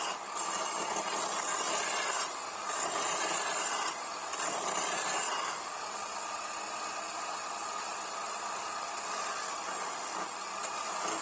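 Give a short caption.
Parkside PDM 600 wood lathe running while a hand-held turning chisel cuts a spinning wooden spindle: a steady, rough hiss of shavings being peeled off over the motor's hum.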